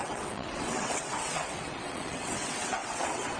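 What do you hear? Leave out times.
Cold saw machine running, a loud, steady mechanical noise with hiss as its saw carriage travels along the machine bed.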